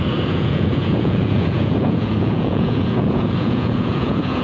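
Wind buffeting the microphone over the steady running of vehicle engines and tyre noise in traffic close behind a bus.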